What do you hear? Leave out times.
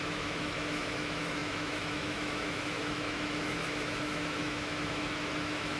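Steady mechanical hum and hiss.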